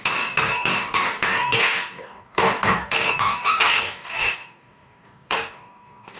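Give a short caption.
A hammer striking a sheet of 4130 spring steel held over a rounded steel stake, bending the plate to shape.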